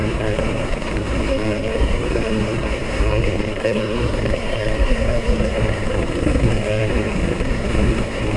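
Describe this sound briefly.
Two-stroke Yamaha motorcycle engine running at a steady cruise, heard from the rider's seat.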